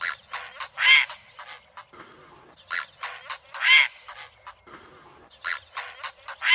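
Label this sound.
heron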